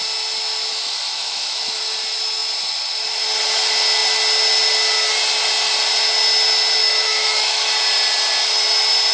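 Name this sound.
router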